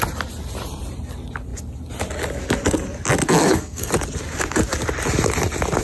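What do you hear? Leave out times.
Hands rummaging in a quilted bag.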